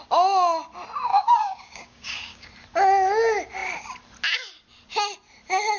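Baby girl of about eight months making a string of short, high-pitched squealing and babbling calls, each rising and falling in pitch, about ten in all; the first ones are voiced into a plastic cup held to her mouth.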